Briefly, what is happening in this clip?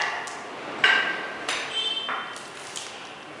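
Spiked epoxy overshoes stepping on a freshly coated floor.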